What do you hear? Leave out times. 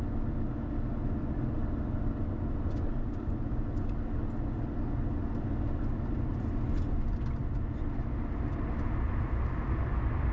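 Car driving along a road.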